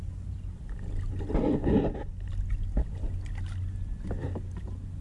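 Sea water sloshing and splashing over a steady low rumble, with a louder splash about one and a half seconds in and a sharp knock about three seconds in.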